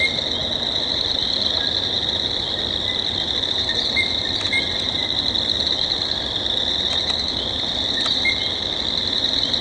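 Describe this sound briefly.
A dense, steady chorus of high-pitched animal calls.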